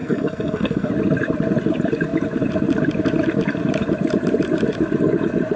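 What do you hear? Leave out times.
Scuba diver breathing on a regulator underwater.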